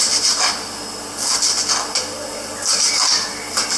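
Kitchen knife chopping parsley on a cutting board: about four short bursts of quick blade taps against the board, with brief pauses between, as already-cut leaves are chopped finer a second time.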